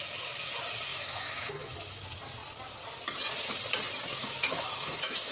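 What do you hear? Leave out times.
Tomatoes and onions sizzling in hot oil in an aluminium pot.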